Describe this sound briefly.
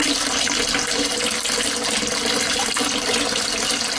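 Water pouring steadily into a half-full sink, a continuous splashing rush into standing water.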